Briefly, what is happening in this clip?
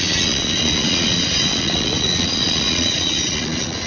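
Freight train tank cars rolling past on a curve, their steel wheels squealing on the rails in long high-pitched stretches over a low rumble of the cars.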